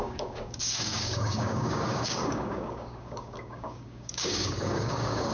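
Two bursts of compressed air hissing from an air chuck into a Sediment Buster on a water heater's drain valve, the first about a second in and the second about four and a half seconds in, with a sharp click during the first. The air is meant to break up sediment clogging the drain and stir up the bottom of the tank.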